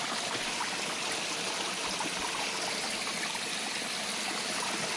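Shallow rocky stream running over boulders, a steady rush of water.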